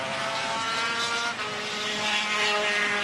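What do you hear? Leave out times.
Two-stroke Honda RS250 250cc Grand Prix racing motorcycle accelerating hard, its engine note rising in pitch through the gears with a sudden drop at each of about three upshifts, over a steady lower drone.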